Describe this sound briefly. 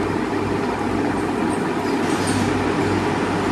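Steady background noise with a low hum, and a few faint ticks.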